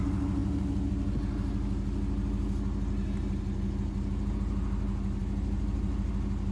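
Bristol Beaufighter Turbo's Chrysler V8 idling steadily, heard from inside the cabin.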